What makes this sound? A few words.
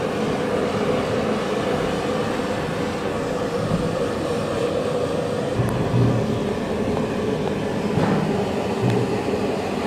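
hair dryer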